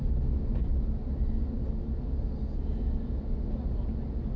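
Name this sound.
subway train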